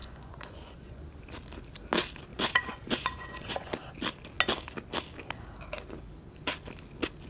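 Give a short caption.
Close-miked chewing and biting of honey-roasted chicken drumstick and fried instant noodles.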